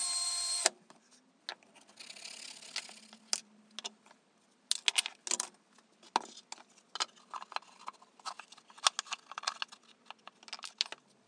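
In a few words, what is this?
hand saw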